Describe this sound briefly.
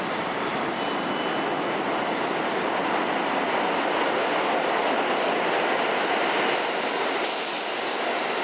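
R62 subway train running past at speed on the express track.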